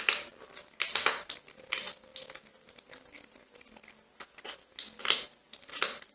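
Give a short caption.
A kitten eating raw meat from a bowl.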